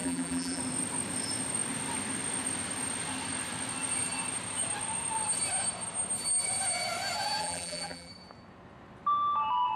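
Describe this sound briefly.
Trains at a station platform: a steady low rumble of standing rail vehicles running.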